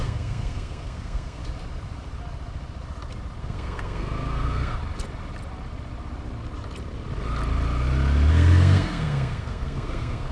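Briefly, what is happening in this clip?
Motorcycle engine pulling along a street.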